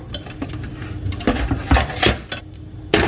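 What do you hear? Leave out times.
Irregular knocks and clinks of a slow cooker's stoneware insert being handled, lifted and set down into its metal base.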